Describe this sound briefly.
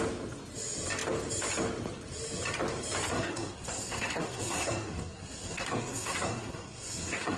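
Automatic kraft paper boat tray forming machine running.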